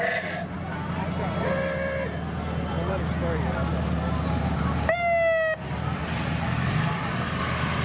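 Parade vehicles running past a crowd of chatting spectators, with short horn toots near the start and again about two seconds in. About five seconds in comes a loud horn blast, under a second long and rising slightly in pitch.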